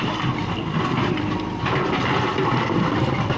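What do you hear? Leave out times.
JCB backhoe loader's diesel engine working under load, with broken stone clattering as the bucket digs and tips it into a steel tipper truck body.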